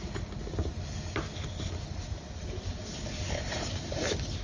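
A paintbrush scraping leftover paint from inside a plastic paint bottle: faint scraping and rubbing, with one sharp click about one and a half seconds in.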